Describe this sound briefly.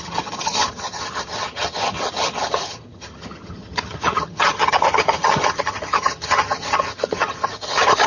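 Hand foam rasp scraping back and forth across expanded-polystyrene ICF foam in quick, rough strokes.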